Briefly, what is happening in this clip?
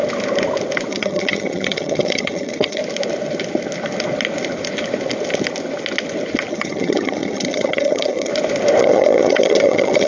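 Underwater ambience picked up by an action camera.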